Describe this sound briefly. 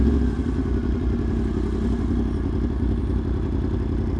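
Yamaha R1 inline-four sportbike engine accelerating, its pitch climbing through one gear.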